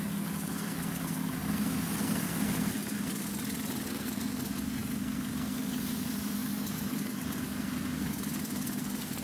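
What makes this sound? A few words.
machine hum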